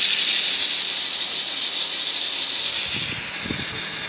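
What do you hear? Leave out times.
A small DC motor driving a homemade model engine's crankshaft and gear train, running with a steady whine over a clicking, rattling mechanism. Its pitch shifts several times.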